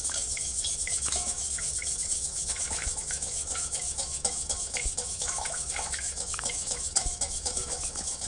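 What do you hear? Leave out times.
Wire whisk stirring fast in a stainless steel mixing bowl: a steady, dense scraping and ticking of wire on metal. It is whisking warm Swedish bitters tincture into melted wax and oil to emulsify them into a salve.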